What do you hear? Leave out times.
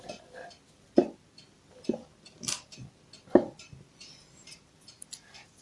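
Handling noise from a laptop held and turned in the hands: faint scattered clicks, taps and rubs, with a few sharper knocks.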